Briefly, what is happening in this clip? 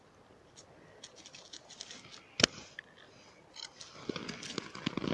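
Crunching and scraping on ice, with clothing rustle, as an ice fisherman crouched at the hole handles fish and tackle. The sound comes in irregular bursts with a few sharp clicks.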